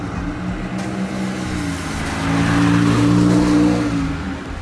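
A motor vehicle's engine running steadily, growing louder to a peak about three seconds in and then fading, as of a vehicle going past.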